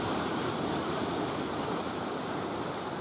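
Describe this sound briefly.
Ocean surf breaking and washing, swelling louder and easing off a few times, with wind buffeting the microphone.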